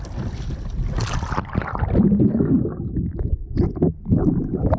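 Water splashing around a camera as it is dipped below the sea surface, then the muffled, uneven bubbling rumble of water heard by the camera underwater.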